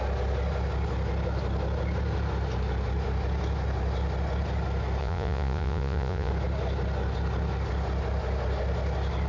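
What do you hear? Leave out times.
Fishing boat's engine running steadily with a low, even drone.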